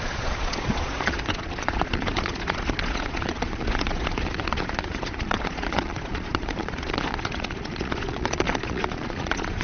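Steady rain falling on a pond, a hiss dotted with many separate drops ticking close by. Near the end a sudden, louder rustling starts.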